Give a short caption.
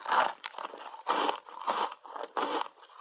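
Dry, crunchy block ice coated in matcha tea and milk powder being bitten and chewed close to the microphone.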